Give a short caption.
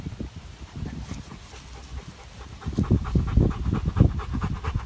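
Dogo Argentino panting with its mouth open close to the microphone, a quick rhythmic huffing.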